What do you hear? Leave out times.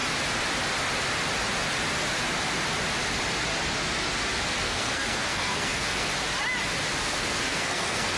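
FlowRider wave simulator's pumped sheet of water rushing steadily up and over its padded surf slope, a constant loud water noise.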